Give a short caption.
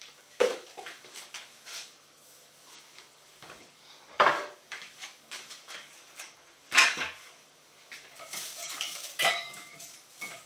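Hard plastic trays and lid of a food dehydrator clattering and knocking as they are handled and set down: a string of separate sharp knocks.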